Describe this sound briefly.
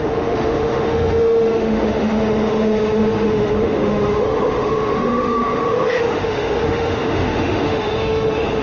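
Autorack freight cars rolling past, a steady rumble of wheels on rail with faint clacks over the joints. Wheel squeal comes and goes throughout.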